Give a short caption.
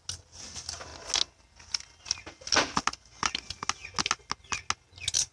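A hand rummaging through a pile of popcorn right next to the microphone.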